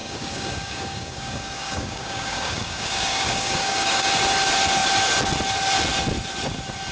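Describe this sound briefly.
Steam locomotive 1638, a Southern Railway U class 2-6-0, moving slowly with a loud hiss of steam from its open cylinder drain cocks.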